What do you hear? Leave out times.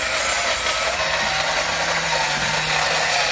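Cooks electric burr grinder running, grinding freshly roasted coffee beans at a medium-fine setting: a steady grinding noise.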